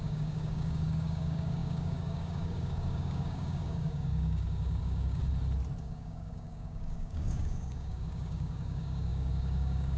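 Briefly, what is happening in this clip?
Cummins ISX12 diesel engine of a 2017 MCI D4500CT coach running.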